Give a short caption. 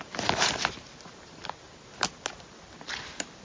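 Clear plastic card-binder pocket pages crinkling as they are handled and turned.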